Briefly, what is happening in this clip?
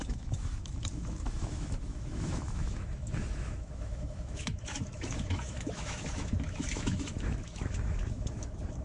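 Jacket fabric rubbing and rustling against a chest-mounted action camera's microphone, with scattered scrapes and a low rumble underneath.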